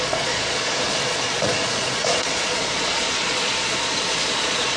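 Chicken wings sizzling steadily in a wok, with a few light knocks of a plastic spatula against the pan in the first half.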